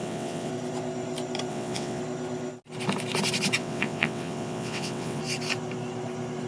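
Kitchen knife scraping and slicing raw fish flesh on a wooden cutting board: faint scratchy strokes, most of them in the second half, over a steady low hum.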